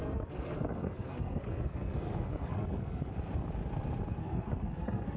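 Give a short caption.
Go-kart engine running at racing speed, heard onboard under heavy wind buffeting on the microphone, its faint note rising and falling gently through the corners.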